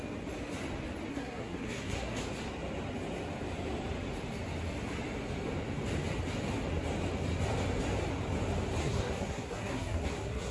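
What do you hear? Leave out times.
NYC Subway L train car heard from inside while running on the track.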